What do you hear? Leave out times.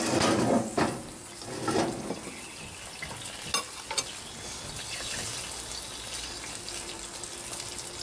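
Steady hiss with scattered sharp clinks and knocks of cutlery on plates as food is handled at a table.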